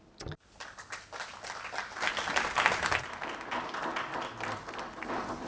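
Audience applause, starting about half a second in and swelling to its fullest near the middle.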